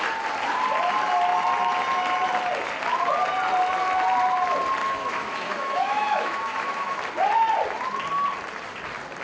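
Audience applauding, with several long drawn-out cheers held over the clapping; the applause dies down near the end.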